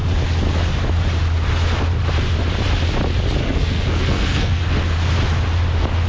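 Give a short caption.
A boat's engine running steadily with a low drone, with wind buffeting the microphone and water rushing past.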